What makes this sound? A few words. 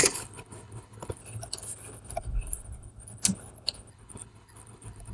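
keyboard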